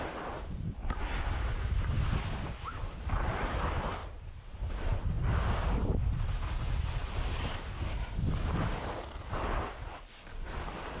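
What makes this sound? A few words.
skis on snow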